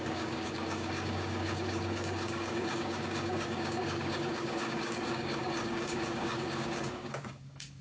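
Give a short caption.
PFAFF Synchrotronic 1229 sewing machine running at a steady speed, stitching through cloth with a fast, even rattle.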